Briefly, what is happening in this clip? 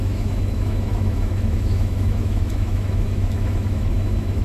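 A combine harvester running while harvesting, heard from inside its cab: a steady, loud, low drone of engine and machinery that holds constant throughout.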